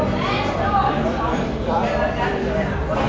Berlin Bürknerstr., backyard window - party, wind in tree
party in the neighbourhood, wind in the tree in front of my window